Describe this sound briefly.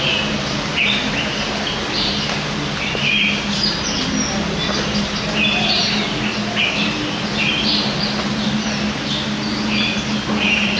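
Many birds chirping and calling in short, quick notes.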